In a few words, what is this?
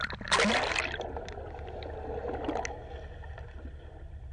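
water splash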